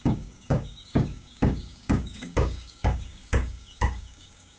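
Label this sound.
knocking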